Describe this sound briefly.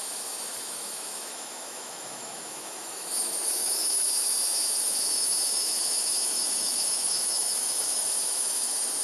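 Evening insect chorus humming steadily, a high-pitched, unbroken buzz.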